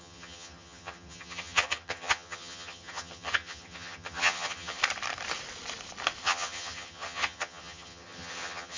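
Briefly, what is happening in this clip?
A cylinder-shaped plastic puzzle cube being twisted by hand.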